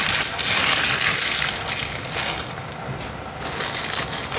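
Hands rustling and crinkling while handling and pinching off a lump of cold porcelain modelling clay, in irregular bursts, the loudest right at the start and another run near the end.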